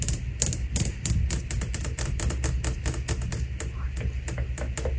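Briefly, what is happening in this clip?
Long fingernails tapping quickly on a glass cooktop surface: rapid, light clicks in runs with short lulls.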